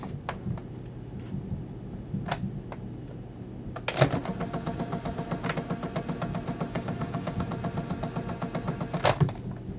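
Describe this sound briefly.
Clicks and clunks of the plastic piano-key buttons on a 1980 Fisher-Price #826 tape player being pressed, with handling of the toy.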